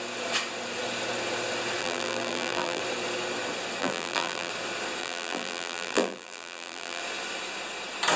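Kia Soul engine idling with a steady hum. The car's hood is slammed shut about five and a half seconds in, and a second heavy thud follows about two seconds later.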